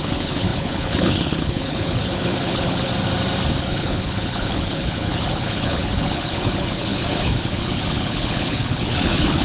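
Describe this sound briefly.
A vehicle's engine running at a steady cruise, mixed with wind and road noise, with faint tones that drift slowly in pitch.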